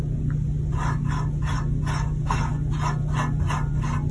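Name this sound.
brush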